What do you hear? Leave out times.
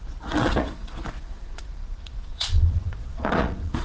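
Packing tape being cut and ripped off a cardboard shipping box: a run of short scrapes and tearing noises.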